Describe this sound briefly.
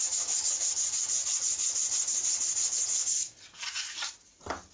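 Waterstone scraped back and forth on sandpaper laid on a flat table, flattening the stone's face, which is worn out of flat from sharpening. The scraping is steady and runs in two long spells with a short break between them, with clicks and knocks of the stones being handled before and after.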